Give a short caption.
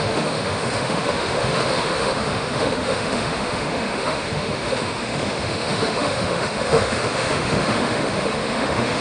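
Small sea waves washing and splashing against a rocky shore in a steady wash of surf, with an occasional louder splash.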